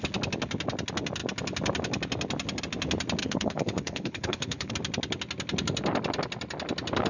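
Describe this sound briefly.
Engine of a small wooden fishing boat running steadily under way, a fast, even pulsing beat.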